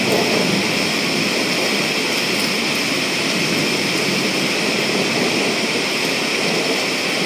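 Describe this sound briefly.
Steady rain falling at night.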